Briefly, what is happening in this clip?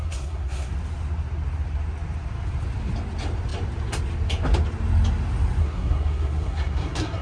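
Small Ford split-body recycling truck idling steadily while recyclables are emptied by hand into its side hopper.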